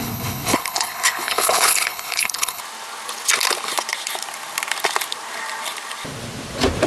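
Paintbrush handle poking and scraping into loose soil substrate in a small plastic cup, digging a starter burrow: faint scratching and crackling with a few sharp clicks against the plastic.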